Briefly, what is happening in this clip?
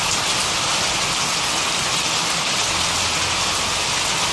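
Steady rain falling: an even hiss with occasional sharper drop ticks.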